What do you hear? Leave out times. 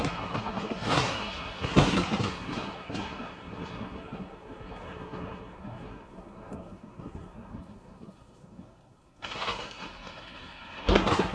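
A rainstorm: rain hissing.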